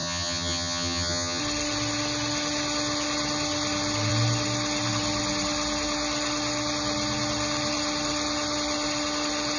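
Cordless drill running steadily with a whine as it drills into a RockShox Charger damper's compression assembly; the drill stops suddenly near the end.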